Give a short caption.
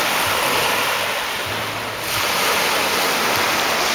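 Small waves breaking and washing up on a sandy beach in a steady, swelling rush, with wind on the microphone.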